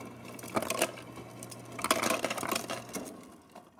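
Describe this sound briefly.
Refrigerator door ice dispenser set to cubes: a click as the lever is pressed.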